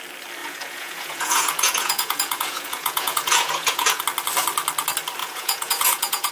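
Kachoris deep-frying in hot oil in an aluminium karahi: a faint hiss at first, then rapid, dense crackling and popping of the oil from about a second in.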